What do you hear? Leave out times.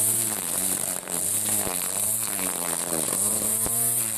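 String-line grass trimmer (strimmer) cutting long, lush grass.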